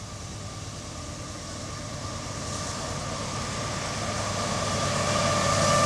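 Union Pacific GE diesel freight locomotives approaching. The low engine drone grows steadily louder, with a steady high whine over it.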